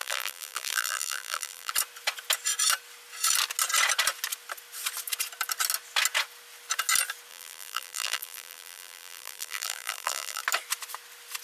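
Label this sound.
gas torch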